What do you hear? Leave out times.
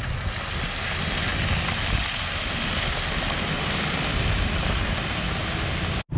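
Deep-frying oil in a street-cart wok sizzling as a scoopful of insects is tipped in.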